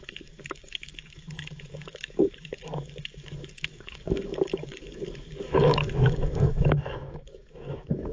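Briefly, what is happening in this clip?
Muffled water sloshing and gurgling heard through a camera held at and under the water surface, with scattered knocks and bumps as it is handled. The sound rises in several louder surges and dips quieter in between.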